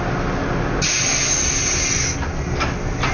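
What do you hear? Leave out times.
Stationary 113-series electric train: a steady low hum in the car.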